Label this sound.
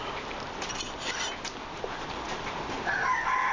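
rooster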